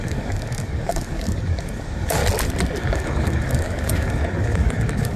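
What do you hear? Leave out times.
Wind buffeting the phone's microphone and road rumble from a moving scooter.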